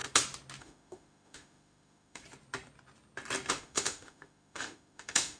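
DVD discs being pressed down onto the plastic hubs of an open digipak case: sharp plastic clicks and taps in several short clusters, with quiet gaps between.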